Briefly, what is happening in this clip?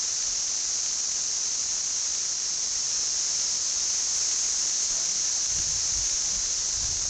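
Dense chorus of periodical (17-year) cicadas, a loud, steady high-pitched drone.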